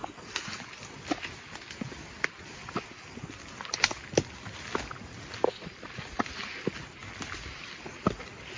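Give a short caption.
Footsteps pushing through dense undergrowth: leaves rustling and twigs snapping in irregular sharp cracks.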